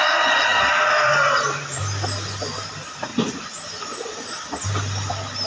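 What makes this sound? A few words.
rooster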